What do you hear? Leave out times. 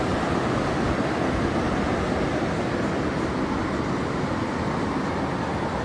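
Fast-flowing floodwater rushing through a street in a torrent: a steady, even rush of water without pause.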